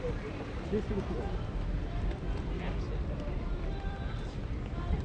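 Street ambience of passersby talking indistinctly, over a constant low wind rumble on the microphone.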